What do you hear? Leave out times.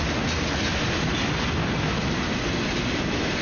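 Double-stack intermodal container train rolling steadily past, a loud, even rumble of steel wheels on rail with scattered clacks as the wheels pass over the rail joints.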